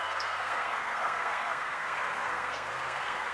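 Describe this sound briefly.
Steady rush of a fast-flowing river, with faint bird chirps now and then and a low distant motor hum underneath.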